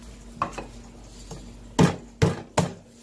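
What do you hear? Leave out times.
Heavy kitchen knife chopping into a whole fish and knocking against a plastic cutting board.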